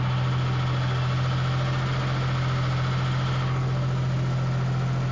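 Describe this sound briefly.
Car-engine generator set running at a steady speed with no load on it, a constant engine note that holds throughout.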